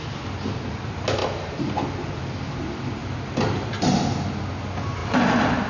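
Kitchen knife chopping chicken feet on a tabletop: about five sharp knocks at uneven intervals, the last two the loudest.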